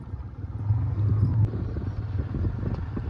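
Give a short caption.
Motorcycle running along at steady speed.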